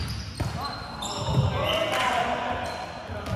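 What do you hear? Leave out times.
Indoor volleyball play in a large, echoing sports hall: repeated sharp thuds of the ball being hit and bouncing, brief squeaks of court shoes on the wooden floor, and players shouting calls in two bursts.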